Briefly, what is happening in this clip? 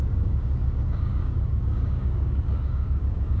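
Steady low rumble of a London double-decker bus running, heard from its upper deck.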